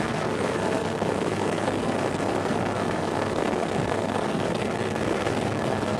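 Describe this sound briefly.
Helicopter turbine and rotor noise heard from inside the cabin in steady flight: a dense, even rush with a low hum and a high whine of several tones.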